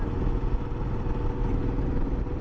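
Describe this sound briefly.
Royal Enfield Himalayan's single-cylinder engine running steadily at cruising speed on the move, with a constant low rumble of riding noise and no change in pitch.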